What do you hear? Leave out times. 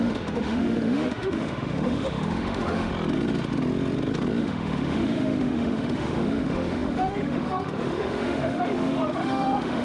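Dirt bike engines revving up and down at low speed, the pitch rising and falling with each blip of the throttle.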